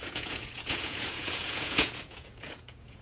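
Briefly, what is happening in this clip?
Thin plastic packaging crinkling and rustling as it is handled and pulled open.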